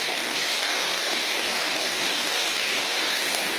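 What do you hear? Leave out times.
Waterfall pouring down a rock face into a pool, a steady rushing of water with no break.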